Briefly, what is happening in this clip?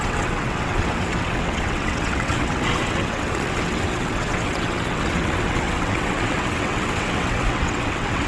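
Floodwater gushing steadily out of the open end of a lay-flat hose onto brick paving, a constant rushing splash.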